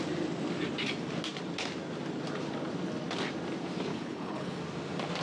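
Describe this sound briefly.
Plastic crab baskets and live mud crabs being handled: scattered sharp clacks and knocks of the baskets being lifted and set down and crabs scraping against the plastic.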